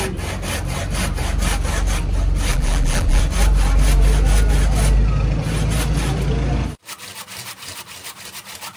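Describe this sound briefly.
Hand saw cutting wood in quick, repeated back-and-forth strokes, with a steady low rumble under the first part.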